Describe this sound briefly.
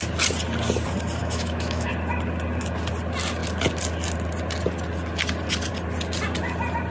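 Clear plastic photocard sleeves in a ring binder crinkling and rustling as cards are handled and slid in, with one sharper click late on, over a steady low hum.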